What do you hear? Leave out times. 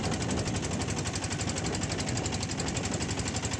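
The diesel engine of a wooden river boat running steadily under way, with a rapid, even knocking beat.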